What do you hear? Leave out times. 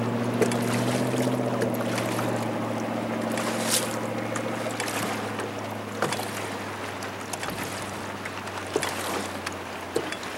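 Motorboat engine running at a steady note, with water splashing against the hull.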